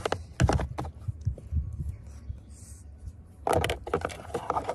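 Plastic spray bottles knocking and clattering against the hard plastic of a Nissan Kicks centre console storage bin as they are packed in. A few light knocks come about a second in, and the loudest clatter comes a little before the end.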